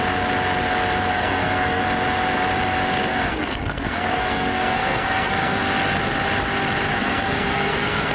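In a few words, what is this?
boat engine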